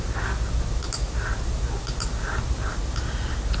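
A few quiet computer mouse clicks, spaced out, as a colour swatch is picked in design software.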